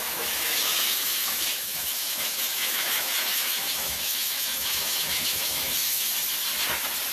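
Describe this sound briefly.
Dog blow dryer pushing a steady, loud rush of air through its hose onto a freshly bathed coat. The hiss dips briefly a few times as the hose is moved across the fur.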